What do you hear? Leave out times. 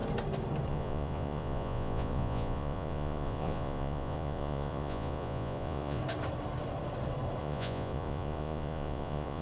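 Inside a 2016 Gillig CNG transit bus with a Cummins Westport gas engine and an Allison B400R automatic transmission, heard over steady road noise.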